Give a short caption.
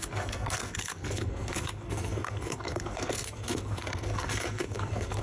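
A golden retriever chewing a hard dried chew held in a hand, with a steady run of crunching and crackling bites.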